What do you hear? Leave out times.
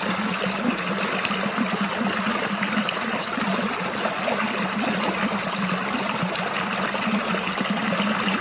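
Stream water flowing steadily without a break.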